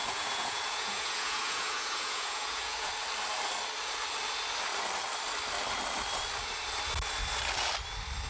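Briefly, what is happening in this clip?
WORX 40V battery electric chainsaw motor spinning up with a rising whine and running steadily while the chain cuts into thin dry brush, its pitch dipping now and then as it bites.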